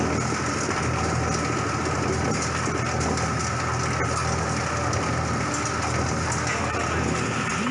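Coconut shell and husk grinding machine running steadily: a constant machine hum under a continuous rushing hiss of material being milled and discharged as powder.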